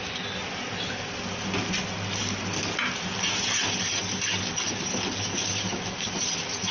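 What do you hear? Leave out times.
Wooden spatula stirring and scraping grated coconut through hot sugar syrup in a pan, the mixture sizzling underneath.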